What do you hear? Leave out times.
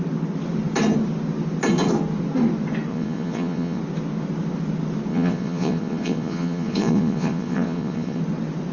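Irregular metal clinks and knocks of a Jeep TJ's front sway bar and its bushing bracket being worked into place by hand.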